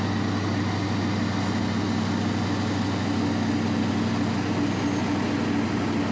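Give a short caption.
Diesel passenger train running past slowly.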